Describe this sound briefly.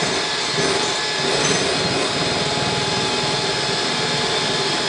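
Electric hand mixer beating egg whites to a froth in a glass bowl, its motor running steadily.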